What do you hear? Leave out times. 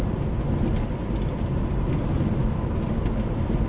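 Car driving along a road, heard from inside the cabin: a steady low rumble of engine and tyres, with a faint steady high tone under it.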